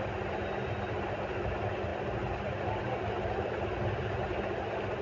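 A vehicle's engine running steadily: a constant low hum over an even noise, with no change in pace.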